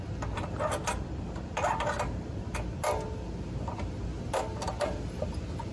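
A blue metal air-filter adapter clicking and tapping against the carburettor of a Predator 212 engine as it is worked into place by hand: scattered light clicks in small clusters, with a sharper knock about halfway through and two more a little later.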